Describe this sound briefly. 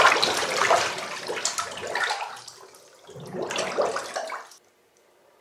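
Bathwater splashing and churning as a person moves with her head under the water in a full bathtub.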